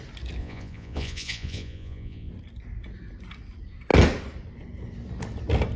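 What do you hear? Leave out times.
Plastic Lego pieces and a built Lego car being handled: scattered light clicks and clatter.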